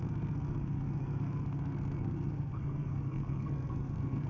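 Harley-Davidson V-twin motorcycle engine running at a steady cruise on a dirt road, a low, even note that holds without change.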